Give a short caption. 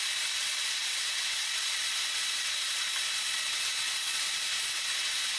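Car engine and road noise heard from inside the cabin, played back at sixteen times speed, which turns it into a high, steady, multi-toned whine over a hiss.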